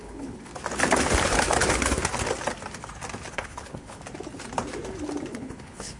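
Caged domestic Rampuri pigeons cooing, with low wavering coos about four and a half seconds in. A louder burst of rustling and clicking noise lasts about a second and a half, starting about half a second in.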